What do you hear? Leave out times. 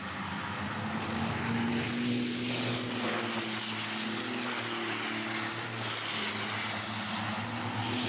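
Diesel racing trucks' engines passing by one after another, their pitch rising and falling with gear changes and throttle, each truck swelling as it goes past.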